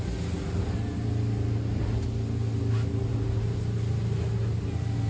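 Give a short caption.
Boat engine running steadily under way, a constant low drone, with the rush of water and wind around the hull.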